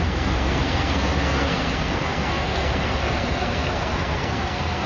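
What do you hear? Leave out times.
Road traffic: a steady low rumble of vehicles running nearby.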